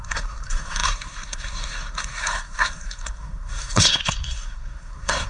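Scattered scrapes, rustles and small knocks of hands-on manual work, with one sharp knock that rings briefly about three and a half seconds in.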